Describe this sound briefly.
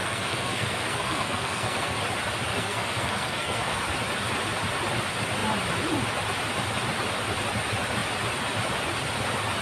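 Steady rush of water flowing in a small ditch, an even noise with no breaks.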